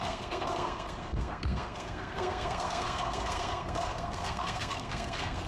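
A cleaver knocks twice on a pineapple and wooden cutting board about a second in. Thin plastic bags then crinkle as the cut fruit is bagged. A steady mechanical hum runs underneath.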